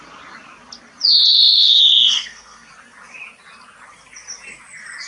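European greenfinch calling: one drawn-out note falling in pitch, about a second long, starting about a second in, then a few faint short chirps.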